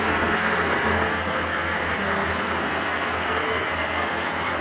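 A fishing boat's engine running steadily underway, a low even throbbing drone under the rushing hiss of water and wind.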